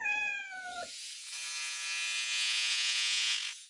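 A cat meows once, a single call falling in pitch over about a second. It is followed by a steady electric buzz lasting about two seconds that cuts off suddenly near the end.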